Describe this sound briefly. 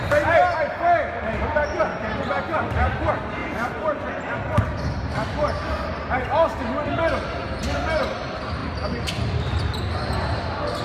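Gym noise during a basketball game.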